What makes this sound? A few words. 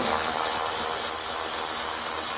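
cordless ratchet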